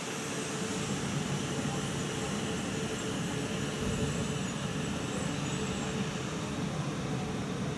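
Double-deck E4 Series Max Shinkansen running past, a steady rumble and rush of wheels on rail that slowly grows louder. A high squeal comes in near the end.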